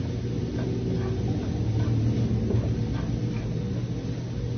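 Wooden spatula stirring shredded vegetables and meat in a frying pan: soft, irregular scrapes and taps over a light frying hiss, with a steady low hum underneath.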